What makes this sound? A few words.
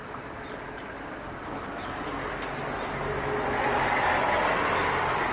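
ambient noise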